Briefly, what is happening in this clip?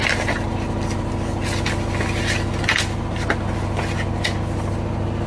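Paper envelope being handled and folded: soft rustling and sliding of paper, with a few brief light clicks and taps.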